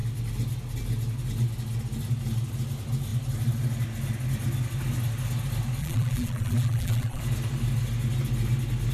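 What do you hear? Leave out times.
The 1956 Chevrolet pickup's engine idling steadily, a deep, even hum.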